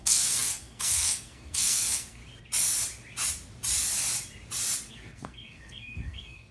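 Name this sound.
spray can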